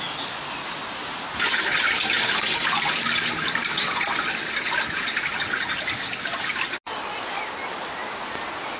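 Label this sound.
water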